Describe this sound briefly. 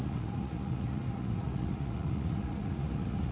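Boeing 777-300ER's GE90 engines at takeoff thrust heard from inside the cabin.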